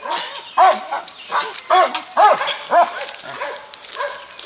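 Dogs playing and barking in short, high yips, with four louder yips between about a half and three seconds in and fainter ones around them.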